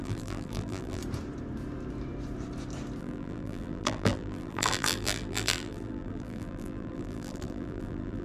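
Fillet knife cutting through a northern puffer on a wooden cutting board, with a sharp knock about four seconds in and a short run of clicks and scrapes of metal on the board just after.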